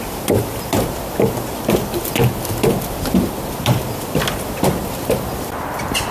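Footsteps of a person walking at a steady pace, about two steps a second, with a crisp crunch on each step. The steps stop near the end.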